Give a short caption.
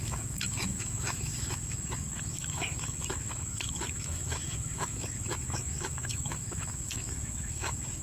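Close-up chewing of crunchy food, grilled field frog: irregular wet crackles and clicks, with a few louder crunches. Insects keep up a steady high-pitched drone underneath.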